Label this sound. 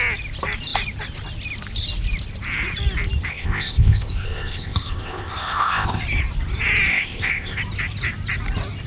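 bird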